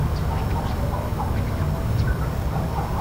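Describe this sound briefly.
Small birds chirping around a bird trap: scattered short, high chirps and a few brief whistled notes over a steady low rumble.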